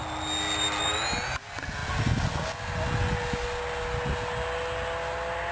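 Motor and propeller of a depron foam RC Extra 300 model plane whining in flight. Its pitch rises about a second in as the motor speeds up, then holds steady, with wind rumbling on the microphone.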